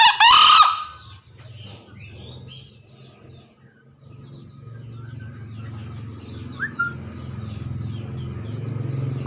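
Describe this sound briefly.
Male green junglefowl crowing.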